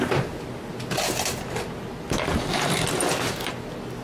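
Handling noise as a clay sculpture is lifted off a wooden turntable: rustling and scraping, with one sharp knock a little over two seconds in, the loudest sound.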